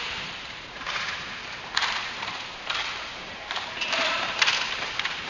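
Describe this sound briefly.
Roller hockey play: skate wheels swishing in surges over the rink floor, with a few sharp clacks of sticks and ball or puck.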